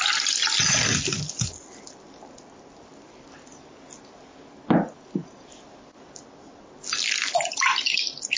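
Water and sliced sweet potatoes poured from a glass bowl through a stainless mesh strainer, splashing into the glass bowl beneath; the pour ends about a second in with a low thud. A single knock near the middle, then water draining and dripping from the lifted strainer into the glass bowl near the end.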